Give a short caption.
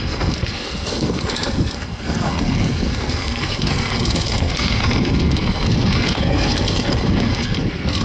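Hardtail mountain bike rolling fast down a rocky dirt singletrack, its tyres rumbling over the ground, with frequent short rattles and clicks from the bike. Wind buffets the microphone throughout.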